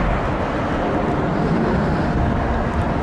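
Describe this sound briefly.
Strong wind buffeting the microphone over the steady rumble of a Japan Airlines Boeing 787's jet engines as the airliner rolls along the runway after landing.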